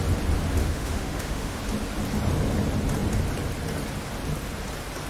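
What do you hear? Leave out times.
Steady rain with rolling thunder.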